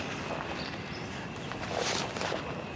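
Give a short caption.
Footsteps and clothing rustling as a man stands up and moves, a scatter of short scuffs and knocks, over a faint, steady chirr of night insects.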